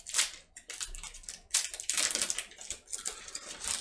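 Foil trading-card pack crinkling and tearing open, then the cards being handled: a run of irregular crackly rustles.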